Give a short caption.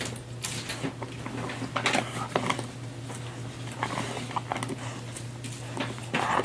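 Husky gnawing on a Purina Busy Chewnola chew treat.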